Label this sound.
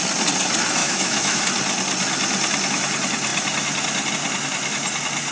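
bulldozer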